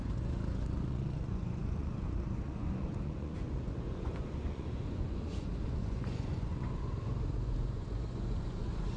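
An engine running steadily: an even, low rumble with no change in speed.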